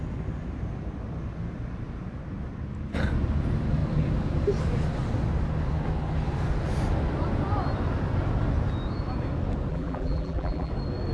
Soundscapes > Urban
20251114 PlacaCarmel Cars Bus Motorbike Machinery Humans Complex
Urban Ambience Recording in collab with Coves del Cimany High School, Barcelona, November 2026. Using a Zoom H-1 Recorder.